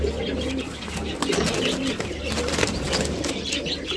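Domestic pigeons cooing softly, with scattered feather rustles and small scuffs from a pigeon being handled.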